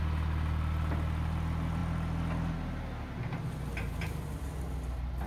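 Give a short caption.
Farm tractor engine running steadily under load while pulling a heavy cart.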